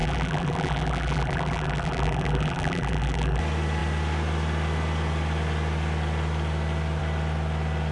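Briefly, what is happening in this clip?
Kioti tractor's diesel engine running steadily while its front-end loader scoops, lifts and carries a bucket of sawmill dust, with a thin steady whine over the engine note.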